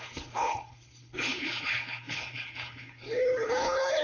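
Young children vocalizing and laughing: short breathy laughs early on, then a drawn-out high-pitched voiced 'aah' starting about three seconds in.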